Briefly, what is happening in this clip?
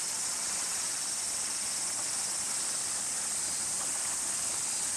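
Steady high-pitched chorus of cicadas, a continuous hiss that keeps an even level throughout.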